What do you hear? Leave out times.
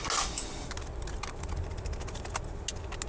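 Scattered small clicks and taps from a Torx screwdriver undoing the tiny security screws of a Dell XPS 15 laptop's bottom panel, and from the screws being dropped into a small plastic box.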